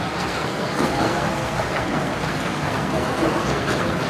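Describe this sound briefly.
Steady wash of splashing water from swimmers doing laps in an outdoor pool, with a few faint bird chirps.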